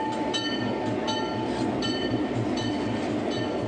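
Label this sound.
diesel locomotive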